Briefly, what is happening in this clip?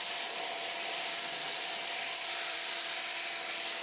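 AOETREE 20-volt cordless electric leaf blower running steadily at full speed, a high whine over rushing air, blowing gravel and leaf debris off an outdoor mat.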